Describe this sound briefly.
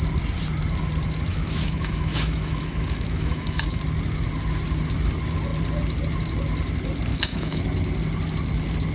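Insects chirring steadily in a high, even tone.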